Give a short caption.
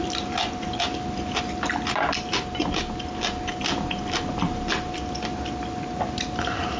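Wooden spoon clicking and scraping against a glass bowl as curry rice is mixed, with chewing and mouth sounds in between. There are many short clicks.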